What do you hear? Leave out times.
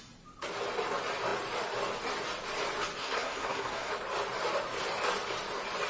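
A small metal spoon stirring salt into water in a plastic tray, a steady scraping rub of spoon and undissolved salt against the tray's bottom.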